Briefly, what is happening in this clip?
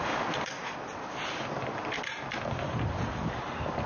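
Brocock Compatto PCP air rifle's side-lever action being worked by hand: a few sharp metallic clicks and clacks.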